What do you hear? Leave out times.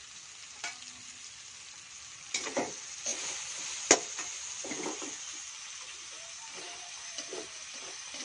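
Chopped onions, tomatoes and chilies sizzling in a stainless-steel honeycomb wok while a metal spoon stirs and scrapes them around the pan, in a run of short strokes.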